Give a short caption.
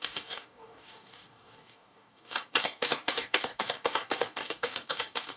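A deck of cards being shuffled by hand.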